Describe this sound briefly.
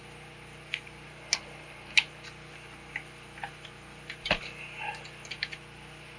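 Irregular light clicks and taps of hand tools and parts being handled on a snowmobile engine while its power valves are refitted.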